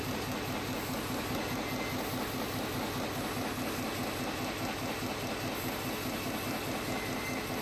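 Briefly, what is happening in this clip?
Flexo printer folder gluer for corrugated boxes running in production, a loud, fast, even mechanical clatter.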